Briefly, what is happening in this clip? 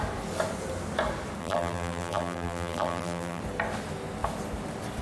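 Kitchen knife cutting a garlic clove on a plastic cutting board.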